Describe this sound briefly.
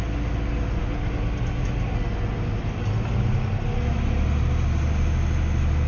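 Tractor engine heard from inside the cab, working hard while pushing a front-mounted spiked roller to compact a silage clamp.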